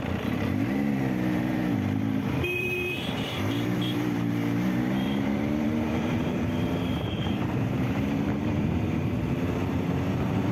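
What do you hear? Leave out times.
Benelli Tornado Naked Tre 899's three-cylinder engine accelerating hard on the road.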